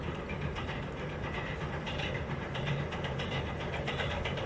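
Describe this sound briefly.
Sanyo Electric Railway local train crossing a steel railway bridge, heard from a distance: a steady low rumble.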